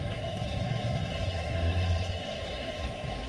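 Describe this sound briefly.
A boat motor running steadily on the water, a continuous low hum with a steady drone.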